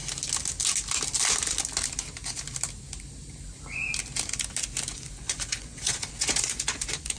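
Clear plastic die-set packaging crinkling and crackling as it is handled and pulled at to get it open, in a run of irregular sharp crackles, loudest about one and a half seconds in.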